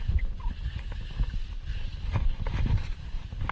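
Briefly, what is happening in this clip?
Skis running through soft, tracked powder snow, with a steady low rumble of wind on the camera microphone and scattered sharp knocks and clicks as the skis bump over the ruts and the poles are planted.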